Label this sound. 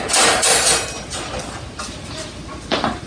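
dog crate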